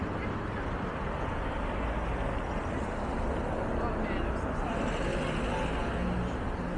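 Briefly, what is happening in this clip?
Busy downtown street traffic.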